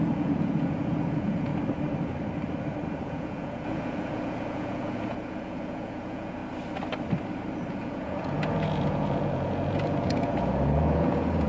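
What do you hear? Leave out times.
Opel Insignia 2.0 CDTI four-cylinder turbodiesel and road noise heard from inside the cabin while driving.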